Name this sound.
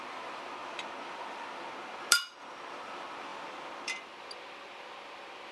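hammer on anvil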